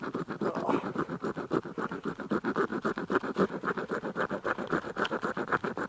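Serrated steel striker scraped rapidly back and forth across a magnesium fire-starter block, several strokes a second, shaving off magnesium filings for tinder.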